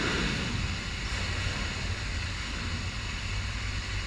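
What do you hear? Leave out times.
Trail motorcycle engine running steadily at low revs.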